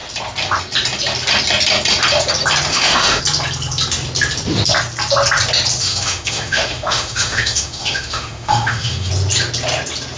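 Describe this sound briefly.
Water running and splashing steadily, with scattered clicks and light knocks of metal parts handled while the heating-element flange of an electric storage water heater is fitted back in place. A low steady hum sits underneath.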